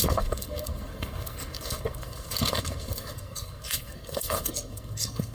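Dry branch being handled and broken: a sharp crack just after the start, a short rustling scrape in the middle, and another sharp crack near four seconds, followed by a few small clicks.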